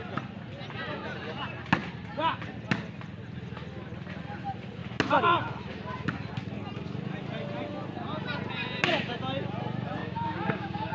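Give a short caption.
A ball being struck again and again during a rally, giving sharp smacks at irregular intervals, about half a dozen in all, over the steady chatter and calls of a large crowd.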